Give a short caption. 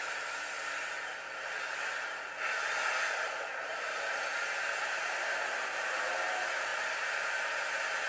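Vacuum cleaner running on its blow function, forcing air through a hose into an inflatable dinghy's pontoon.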